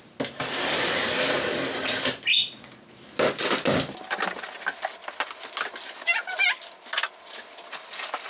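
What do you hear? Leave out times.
A large cardboard shipping box being opened and handled.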